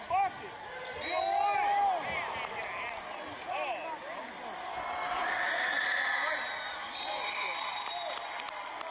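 Basketball game on a hardwood court: sneakers squeaking, the ball bouncing and voices shouting over crowd noise that swells around the middle as a shot goes up.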